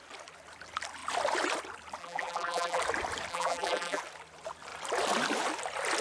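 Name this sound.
water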